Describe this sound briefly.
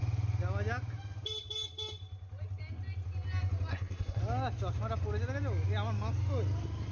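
Motorcycle ride.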